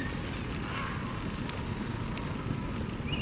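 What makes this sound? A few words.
crackling noise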